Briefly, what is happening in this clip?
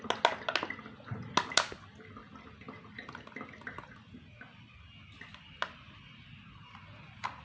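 Water poured from a plastic bottle into a funnel, splashing and dripping.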